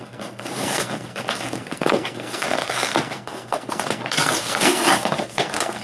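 Cardboard-backed plastic blister pack being torn open by hand: an irregular run of ripping card and crinkling plastic, with sharp crackles throughout.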